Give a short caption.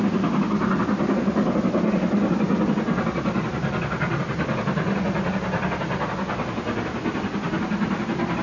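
A GWR Modified Hall two-cylinder 4-6-0 steam locomotive working a train in the distance, heard as a steady rumble of exhaust.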